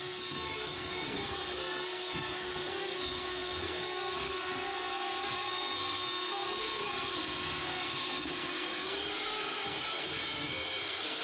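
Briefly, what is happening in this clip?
Electric hand mixer running steadily, its beaters whisking egg yolks and sugar in a plastic bowl.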